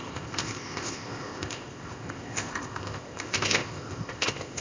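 Scattered light clicks and rustles of a steel mixer-grinder jar and its lid being handled before grinding, with no motor running. The loudest click comes about three and a half seconds in.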